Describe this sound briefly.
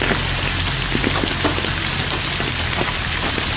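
Steady rain falling, with many single drops ticking close by through the hiss.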